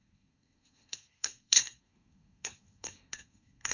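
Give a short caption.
Squid Industries Nautilus balisong being flipped.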